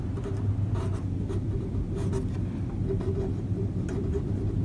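Marker pen writing on paper: faint, short scratching strokes at irregular intervals.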